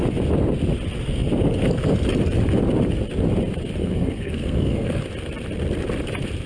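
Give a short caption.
A downhill mountain bike rolling fast over a dirt trail: tyre rumble and the frame and parts rattling over bumps, under wind buffeting the microphone.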